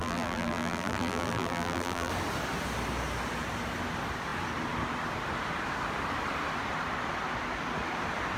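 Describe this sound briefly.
Distant jet airliner engines running.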